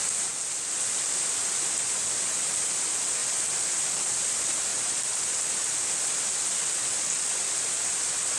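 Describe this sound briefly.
Steady rain falling in a thunderstorm, an even hiss with no breaks.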